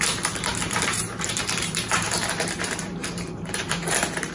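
Plastic snack wrapper crinkling and crackling in irregular bursts as it is handled and torn open.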